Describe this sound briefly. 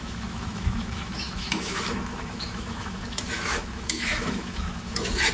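Metal spoon stirring a simmering pork menudo stew in a metal frying pan: four scraping strokes of the spoon against the pan over the sauce's steady sizzle.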